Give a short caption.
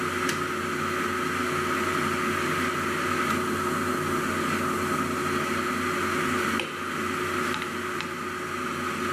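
A few clicks of the controls.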